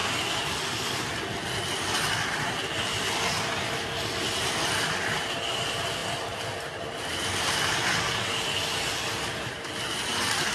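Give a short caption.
O scale Lionel CSX diesel train rolling past on three-rail track, with small electric motors whirring steadily from 1:43 Carrera Go slot cars lapping their track.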